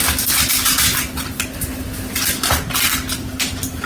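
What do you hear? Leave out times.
Silicone spatula spreading and pressing a thick peanut butter and graham crumb mixture into a parchment-lined pan: irregular scraping strokes with rustling of the parchment paper, over a steady faint hum.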